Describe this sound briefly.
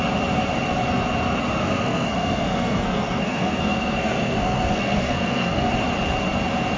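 Small electric blower whirring steadily, forcing air through a steel pipe into a backyard aluminium-melting furnace.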